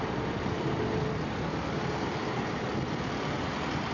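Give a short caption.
Kubota M5-091 tractor's four-cylinder turbo diesel running steadily as the tractor is driven.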